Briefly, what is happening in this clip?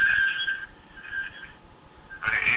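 A man's voice heard through a distorted, thin-sounding microphone.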